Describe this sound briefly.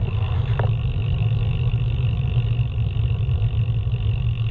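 Steady low rumble of a vehicle on the move.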